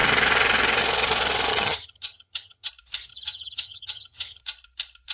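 A steady hiss that cuts off suddenly about one and a half seconds in, followed by light, rapid ticking at about four ticks a second.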